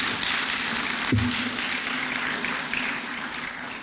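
An audience applauding, a dense patter of clapping that slowly fades. About a second in there is a single loud, low thump, like a microphone being knocked.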